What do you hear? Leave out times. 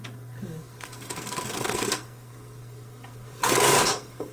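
Consew 225 industrial walking-foot sewing machine stitching in short bursts.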